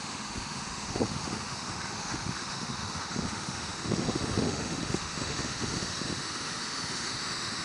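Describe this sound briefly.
Snapper rear-engine riding mower's gasoline engine running steadily as the mower drives over the grass.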